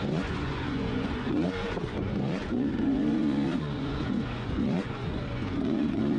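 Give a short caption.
Dirt bike engine racing off-road.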